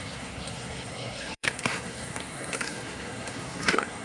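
Hand mashing and kneading fresh chhena on a stainless steel plate: a few irregular light taps and clicks as fingers press the curd against the metal, the loudest a quick cluster near the end, over a steady background hiss.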